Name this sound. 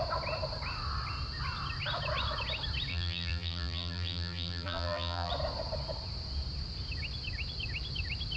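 wild turkey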